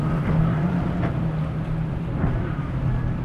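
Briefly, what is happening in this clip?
Twin outboard engines of a center-console catamaran running at speed, a steady drone with a faint wavering higher whine, mixed with wind buffeting the microphone. A few short sharp knocks stand out over it.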